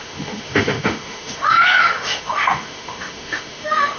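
A cat meowing once, a short call that rises and falls in pitch, with a few faint taps around it.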